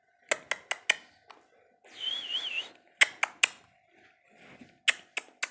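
Green Indian ringneck parakeet giving a short, wavering whistle over a hiss about two seconds in, among sharp clicks that come in quick groups of three or four.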